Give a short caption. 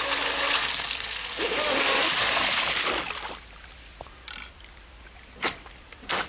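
Electric RC racing catamaran running fast through choppy water: its motor and spray hiss grow louder as it comes close.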